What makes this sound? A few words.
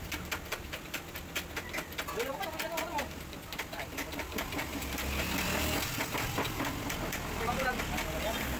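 motor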